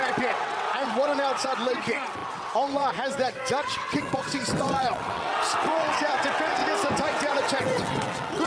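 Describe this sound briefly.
Voices shouting from ringside, over the sharp slaps and thuds of punches and kicks landing and feet on the mat during an MMA bout.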